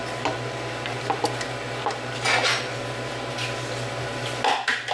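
Kitchenware clinking and knocking: a few light taps and clicks, then a louder clatter near the end as an emptied plastic mixing bowl is tossed down, over a steady low hum.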